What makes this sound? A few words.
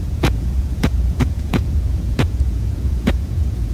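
remote control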